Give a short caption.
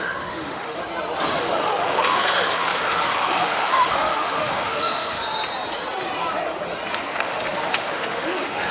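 Indoor basketball game sound: many voices from the crowd and players chattering over a ball bouncing on the hardwood court, with sharp knocks scattered through.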